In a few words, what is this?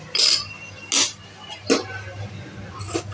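scissors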